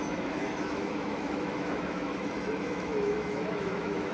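Miniature trains running on layouts, a steady rumble with a crowd talking over it.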